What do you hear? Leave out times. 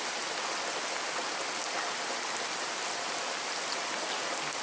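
Steady rain falling, an even unbroken hiss of drops.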